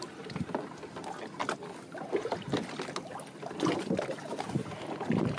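Small open wooden fishing boat at sea: water slapping against the hull, with irregular sharp knocks and scrapes as a fish-pot line is hauled aboard by hand over the gunwale.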